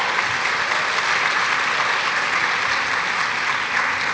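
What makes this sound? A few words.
applause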